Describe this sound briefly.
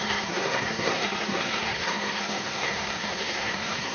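Sawmill band saw running without a break and ripping wooden boards as they are fed through its blade, a high sawing hiss over a steady machine hum. The hiss strengthens and eases several times as cuts begin and end.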